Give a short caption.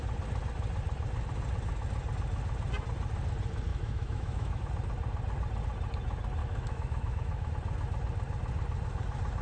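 V-twin touring motorcycle engine idling steadily at standstill.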